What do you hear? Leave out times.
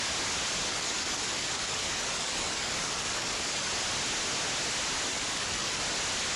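Loud, even static hiss like white noise, cutting in suddenly a moment in.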